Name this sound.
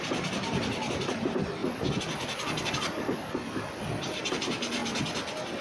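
pencil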